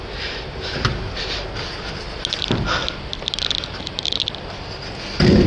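A climber's hands and shoes knocking and scraping against the metal fins and rails of a glass tower facade, over a steady hiss: scattered sharp clicks, a quick run of small clicks and scrapes in the middle, and a heavier bump near the end.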